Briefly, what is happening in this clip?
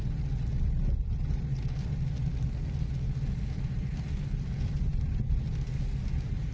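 Car interior noise in rain: a steady low engine and road rumble with rain on the windscreen.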